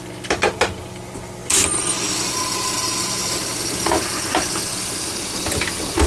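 Piano-key transport controls of an Aristona AR9147A cassette deck (a rebadged Philips N2509) clicking. About one and a half seconds in, a key clunks down and the deck rewinds the cassette with a steady mechanical whir. Two more clunks of the keys come near the end.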